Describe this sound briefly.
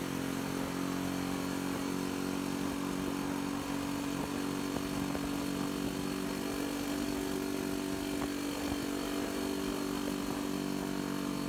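Yezdi motorcycle engine running at a steady, even pitch while cruising, heard from the rider's seat.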